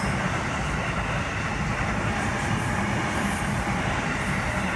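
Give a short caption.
Japanese level-crossing warning bell ringing with a steady repeating ding.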